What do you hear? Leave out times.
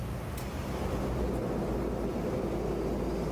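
Dash 8-200's twin turboprop engines and propellers heard from the cockpit on the landing rollout.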